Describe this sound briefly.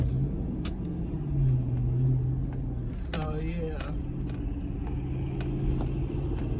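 Car engine and road noise heard inside the cabin while driving: a steady low drone whose pitch drifts slightly up and down.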